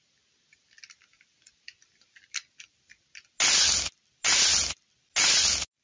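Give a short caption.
Play dough being squeezed and pulled off a small plastic doll's head by fingers.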